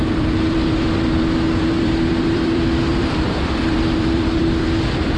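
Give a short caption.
Motorcycle accelerating up through the gears.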